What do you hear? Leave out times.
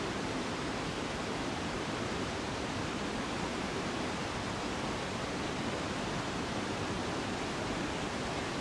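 Waterfall.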